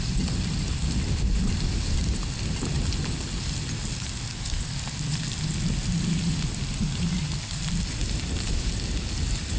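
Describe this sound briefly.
Sliced sausage and vegetables sizzling in a frying pan as they are stirred and turned with a spatula: a steady crackling hiss. Underneath, a low rumble comes and goes.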